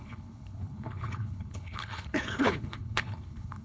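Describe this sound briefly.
Rubbing and clicking of a recording device handled against a car window, over a steady low rumble inside the vehicle's cabin.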